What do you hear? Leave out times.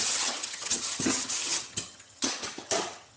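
Packaging being handled by hand: cardboard box sliding and scraping, plastic bags crinkling and rustling, with a run of knocks and clicks as parts are lifted out of a foam packing box.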